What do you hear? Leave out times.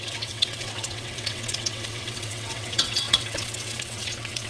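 Battered Korean corn dogs deep-frying in hot oil in a stainless steel pot: a steady sizzle full of small popping crackles.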